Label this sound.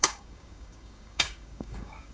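pool frame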